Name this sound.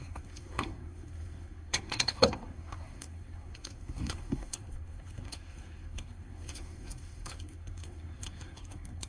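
hand tools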